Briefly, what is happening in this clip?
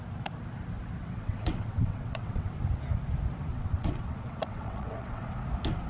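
A baseball repeatedly smacking into leather gloves and hitting a pitch-back rebounder net, as sharp pops at irregular intervals.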